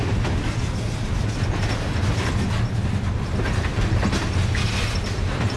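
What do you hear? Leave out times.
Freight train flatcars and boxcars rolling past close by: a steady low rumble with repeated clicks of the wheels crossing rail joints.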